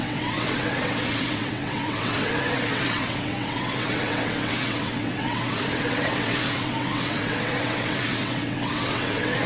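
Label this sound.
RC car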